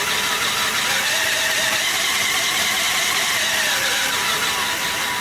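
The LEGO backhoe loader's two small electric motors running the model's pneumatic pumps: a steady whir whose pitch rises a little and then sags, cutting off shortly before the end.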